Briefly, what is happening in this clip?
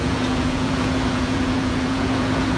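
Engines of heavy vehicles and work machinery running steadily over a haze of road-traffic noise, the engine drone shifting in pitch a few times.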